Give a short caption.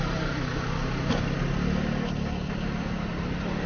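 Street traffic.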